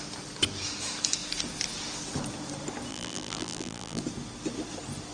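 Sharp clicks and small knocks of brass plugs being worked out of and pushed back into a plug-type resistance box, several at irregular intervals. A faint steady hum lies underneath.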